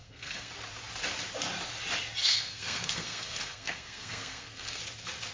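Bubble-wrap packaging crinkling and rustling in irregular bursts as a wrapped folding clothes-drying rack is handled and lifted upright.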